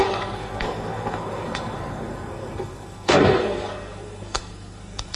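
Two sharp knocks with a short ringing tail, the loudest about three seconds in, and a few faint clicks between them.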